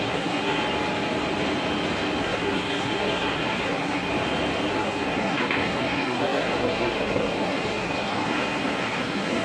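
Double-sided wood planer with spiral (insert-type) cutter rollers running, its motor, V-belts and chain drive making a steady mechanical din with a few faint whining tones.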